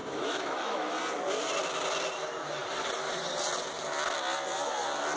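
NASCAR Xfinity Series race car's V8 engine revving up and down, with tyres squealing.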